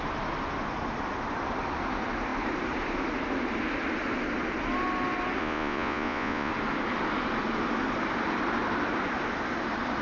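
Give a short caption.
The twin Rolls-Royce Trent turbofans of a Boeing 777-200ER at take-off thrust during the take-off run and lift-off.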